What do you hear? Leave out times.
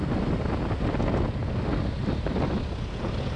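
Motorcycle engine running on the move, with wind noise on the microphone.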